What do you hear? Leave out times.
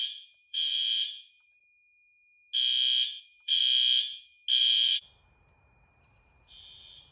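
Fire alarm horn/strobe sounding the evacuation signal after a manual pull station has been activated.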